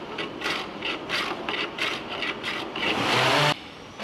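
Hand plane shaving a purpleheart timber in short, quick strokes, about four a second, then one longer, louder stroke that cuts off sharply.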